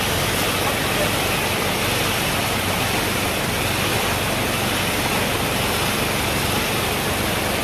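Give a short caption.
Rushing water of a small cascade in a rocky mountain stream, a steady, unbroken hiss.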